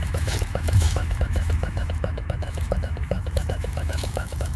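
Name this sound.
human voice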